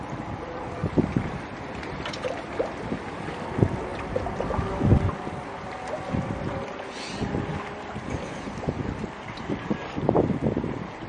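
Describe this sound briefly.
Geese honking, many short calls in quick succession, over a low steady hum.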